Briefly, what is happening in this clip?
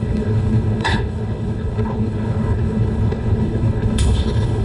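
A metal cooking utensil clicking and knocking against a stainless steel pan and a glass baking dish as pieces of boiled pork are lifted out of the cooking liquid and set down. The knocks are sparse.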